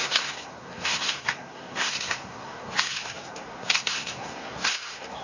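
Trampoline bouncing: a sharp snap from the mat with each bounce, about once a second.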